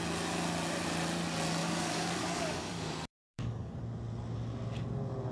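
Diesel farm tractor engine running hard at high revs under the load of a weight-transfer pulling sled. After an abrupt cut a little over three seconds in, the engine is heard running steadily at a noticeably lower speed.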